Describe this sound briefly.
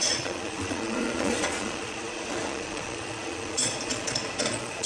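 Sharp metallic clinks and taps of tools and parts against the body of a high-pressure diesel fuel pump clamped in a bench fixture as it is reassembled.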